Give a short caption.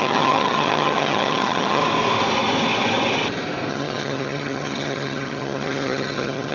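Electric dough mixer running steadily, its hook turning through dry flour in a stainless steel bowl.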